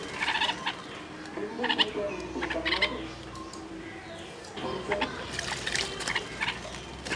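Bulbuls bathing in a shallow terracotta bird bath: short splashy bursts of wings beating in the water, several in quick clusters, with a few brief bird calls.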